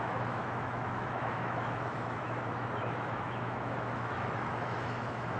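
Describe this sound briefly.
A steady, even roar with a low hum beneath it, while small birds chirp again and again over the top.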